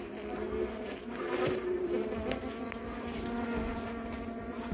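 Honeybees buzzing inside the hive, a steady hum, with one sharp click about halfway through.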